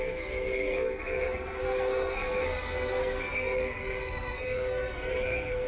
Park on the grass, People are diabolo, Binaural recording, Zoom H6+ Soundman OKM II
Shanghai, China, 26 November